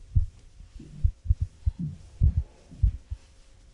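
A series of low, dull thuds, about eight in four seconds, with the loudest about two and a half seconds in.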